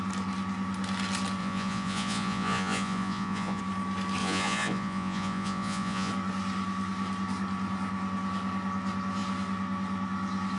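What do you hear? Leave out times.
Steady machine hum with a constant low tone and a fainter higher whine, with a few soft knocks and scuffles from kittens playing on the floor.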